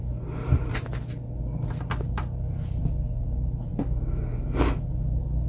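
Makeup brush stroked over the face: a few short, soft, scratchy swishes, the loudest about four and a half seconds in, over a steady low hum.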